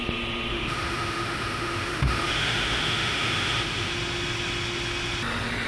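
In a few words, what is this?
room tone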